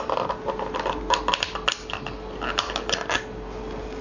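Snap-on lid of a thin plastic takeaway food container being pried off by hand: a run of irregular sharp plastic clicks and crackles that stops about three and a half seconds in.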